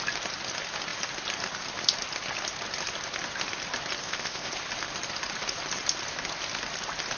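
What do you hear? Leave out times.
Steady rain falling into a shallow puddle over grass, a constant hiss with many small, sharp drop splashes scattered through it.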